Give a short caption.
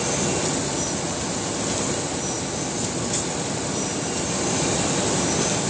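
Veneer rotary clipper line running, with its conveyors and rollers carrying green veneer sheets. A steady, dense mechanical rumble and clatter.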